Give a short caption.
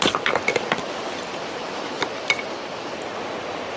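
A knife being batoned down through a small piece of wood to split it.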